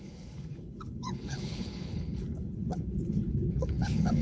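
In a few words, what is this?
puppy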